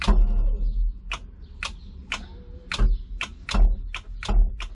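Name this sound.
clicks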